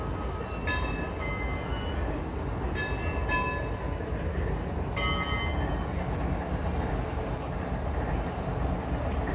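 Steady low rumble of idling Union Pacific locomotives, with a bell ringing in short strikes several times during the first half.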